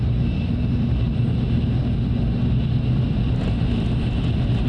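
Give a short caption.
Tokaido Shinkansen train running at speed, heard inside the passenger cabin: a loud, steady low rumble with a faint high whine that comes and goes.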